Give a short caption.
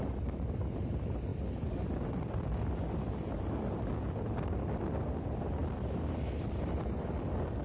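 Steady, loud rumble of travelling on the move, with wind on the microphone.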